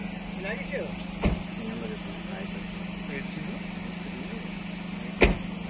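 A steady low hum with faint voices in the background, broken by two sharp knocks, one about a second in and one near the end.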